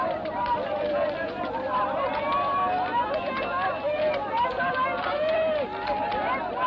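Busy market crowd: many voices talking and calling over one another, with scattered faint clicks.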